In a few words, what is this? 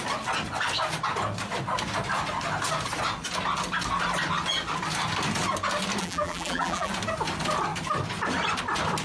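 partridge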